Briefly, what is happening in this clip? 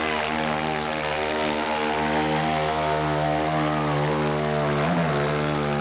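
Two-wheel-drive sport ATV engine held at high revs in a steady drone while it drags a weighted pulling sled.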